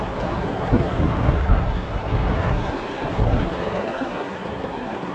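Fast river water rushing and churning through rapids, with wind buffeting the microphone in a low rumble. It cuts off abruptly near the end.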